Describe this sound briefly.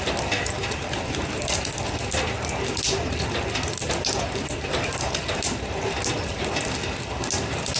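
Rain and dripping water: many irregular sharp taps of drops landing close by, over a soft steady patter.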